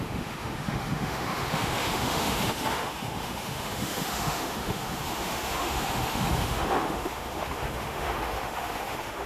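Wind buffeting the microphone over the wash of a choppy sea. Near the end, waves break and splash against the rocks of a stone breakwater.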